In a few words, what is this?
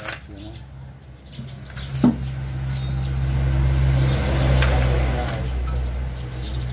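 hand tools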